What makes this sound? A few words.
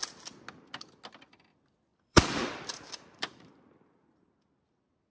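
shotgun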